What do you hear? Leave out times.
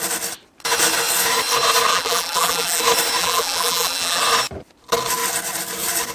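Hand-held steel wire brush scrubbing bark off the waney edge of an elm board, in quick, even back-and-forth strokes of dry scratching.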